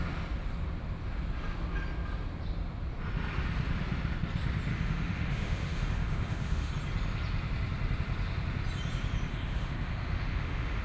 In the small square, Under the tree, Road construction noise, Traffic Sound, Hot weather, Birds
14 May, 11:46